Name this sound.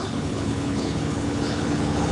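motor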